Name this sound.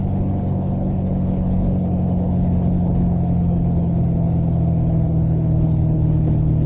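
car engine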